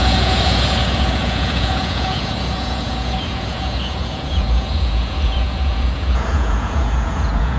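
Roadside traffic on a highway: a small goods truck's engine and tyre noise fading as it drives away, then a small hatchback approaching and growing louder near the end.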